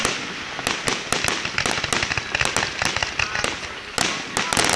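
Aerial fireworks shells bursting overhead: a rapid, irregular series of sharp bangs and crackles, thickening into a dense cluster of reports near the end.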